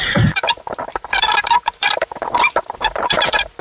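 Computer keyboard typing: a quick, irregular run of keystrokes with short pauses.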